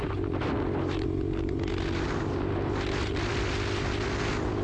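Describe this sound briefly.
Lexmoto LXR 125's single-cylinder 125cc four-stroke engine running steadily at road speed, its pitch holding nearly level. Wind buffets the microphone in repeated gusts over it.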